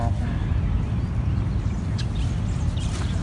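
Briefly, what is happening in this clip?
Outdoor park ambience: a steady low wind rumble on the microphone, with a few short, thin bird chirps.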